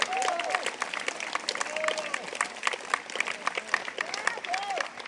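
Audience applauding: many hands clapping, a dense stream of claps.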